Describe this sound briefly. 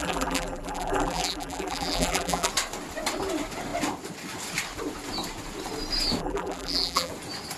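A flock of Baku fighting pigeons cooing as they feed, with frequent sharp clicks of pecking and shuffling on the wooden loft floor. Short high chirps come and go throughout.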